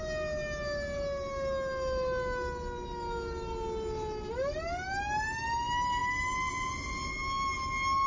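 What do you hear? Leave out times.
Federal Q2B mechanical siren on a 2018 Pierce Saber fire engine, heard from inside the cab.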